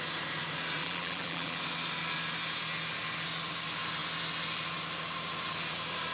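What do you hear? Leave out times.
Corded circular saw starting up abruptly and running steadily as it cuts along a marked line through a plywood panel, trimming it to size.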